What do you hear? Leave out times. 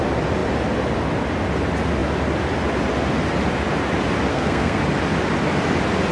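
Steady rushing hiss of snow being blasted off the track by a railway snowplow, growing louder as it approaches.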